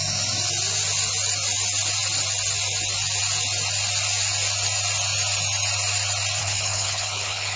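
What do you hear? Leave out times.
Portable electric glass drilling machine's core bit grinding into a wet glass pane: a loud, steady high hiss over the motor's hum.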